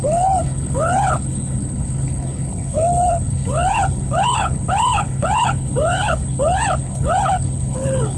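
Wet baby monkey crying out in a string of about a dozen short, high calls that each rise then fall in pitch. The calls come faster in the middle, and the last one is lower and falling. These are the distress calls of a lost infant separated from its companion.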